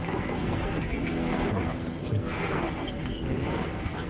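Steady low rumble of wind on the microphone, with two short low thumps about two seconds in.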